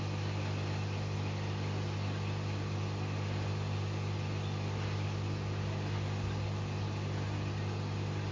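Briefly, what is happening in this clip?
Aquarium pump running: a steady low electrical hum over a faint hiss.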